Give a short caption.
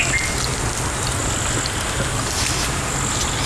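Mostly quiet handling of a dragon fruit slice as its skin is peeled off by hand.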